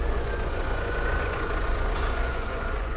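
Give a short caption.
Car engine idling with a steady low rumble.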